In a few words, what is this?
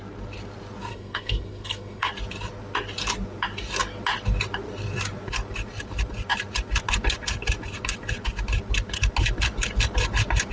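cheese grater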